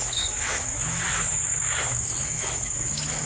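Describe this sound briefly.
Field insects trilling in one steady, unbroken high-pitched tone, over a low hum and a few faint short chirps.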